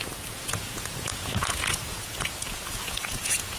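A few faint, irregular crunching clicks over a low hiss.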